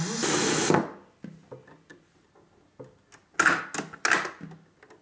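Radio sound from an ITT Touring 120 radio-cassette recorder cuts off with a click about half a second in. After a pause come several loud mechanical clicks and clunks as the cassette deck's piano keys are pressed to start the tape.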